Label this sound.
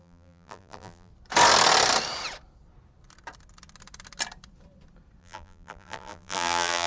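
impact wrench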